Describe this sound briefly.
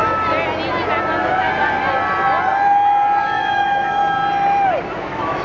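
Crowd voices over the low steady drone of the shuttle transporter's machinery.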